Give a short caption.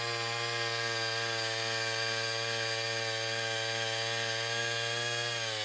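Gas-powered two-stroke ice auger running at full throttle, boring into lake ice.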